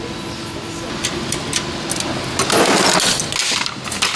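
Handling of tools and objects on a cluttered workbench: scattered sharp clicks and knocks, with a short, loud rustling clatter a little under three seconds in.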